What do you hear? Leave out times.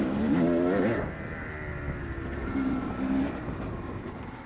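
Off-road vehicle engine running on a trail, its pitch rising and falling again and again as the throttle is opened and eased off.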